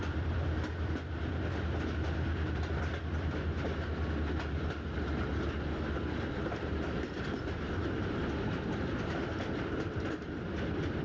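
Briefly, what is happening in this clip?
Duewag VT628 diesel multiple unit pulling away.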